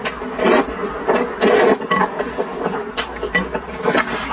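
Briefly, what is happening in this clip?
A person slurping instant noodles in soup from chopsticks: a run of irregular slurps, with chewing between them.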